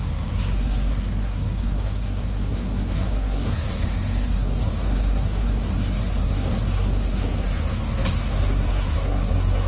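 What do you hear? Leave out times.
Tractor's diesel engine running steadily under load while its rear-mounted mulcher shreds standing pearl millet stalks: a constant engine hum with a broad whirring, shredding noise over it.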